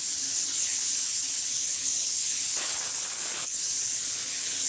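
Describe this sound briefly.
Gravity-feed spray gun hissing as compressed air atomises paint onto a boat hull. The gun is triggered in long passes.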